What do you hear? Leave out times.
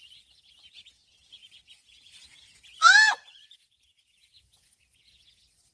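Ducklings peeping: many faint, high, quick chirps.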